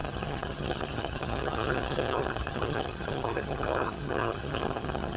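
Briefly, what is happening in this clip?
Water splashing and lapping in a river, with many small irregular splashes, under the steady hiss and crackle of an old film soundtrack.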